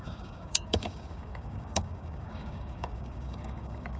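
A few sharp metallic clicks and light taps from starter-motor parts being handled, as the carbon brushes are pushed back and the field-coil housing is fitted over them. Two clicks come close together just under a second in and another about two seconds in, with fainter ticks between.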